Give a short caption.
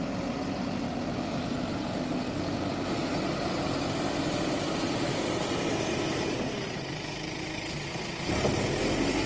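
Mahindra G75 motor grader's diesel engine running under load while grading a dirt road, its pitch wavering a little.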